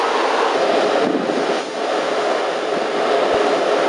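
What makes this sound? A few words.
wind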